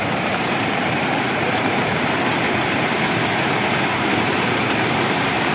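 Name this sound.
river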